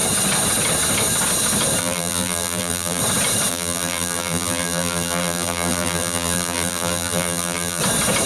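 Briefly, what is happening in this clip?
Liberty ship's steam cargo winches running as they hoist a load: a steady steam hiss with a fast, regular beat from the winch engines.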